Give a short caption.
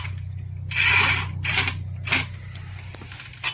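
Electric motor driving the pinion and spur gear of a combat robot's lifter arm in short bursts, the gears whirring, over a low steady hum.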